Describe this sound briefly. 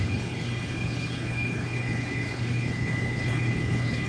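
Steady mechanical hum of running machinery: a constant low drone with two high, even whining tones over it and scattered faint ticks.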